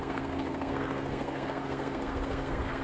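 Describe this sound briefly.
Aircraft engine running steadily in flight, a constant drone with a low hum that does not change in pitch.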